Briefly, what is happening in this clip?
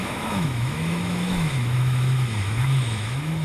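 Kawasaki jet ski engine running hard across open ocean swell, its pitch rising and falling again and again as the throttle is worked over the waves.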